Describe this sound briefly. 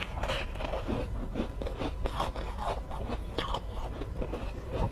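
Close-up crunching and crackling of a foam ice cake bitten and chewed in the mouth, with teeth scraping across its hard shell.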